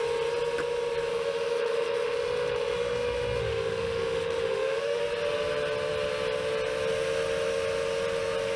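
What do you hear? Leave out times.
FPV quadcopter's brushless motors and propellers, heard through the onboard camera: a low steady hum at idle.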